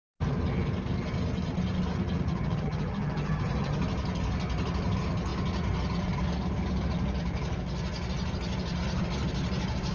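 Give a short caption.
Dodge Coronet muscle car's V8 exhaust idling steadily as the car rolls slowly past.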